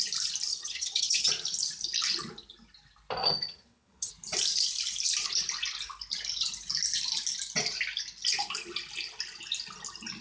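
Tap water running and splashing into a bathroom sink while someone rinses their mouth under the stream after brushing their teeth. The splashing drops away for a second or so about three seconds in, then picks up again.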